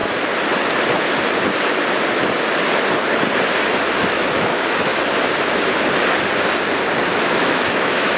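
Steady rush of sea waves and wind over open water, with no engine or voice standing out.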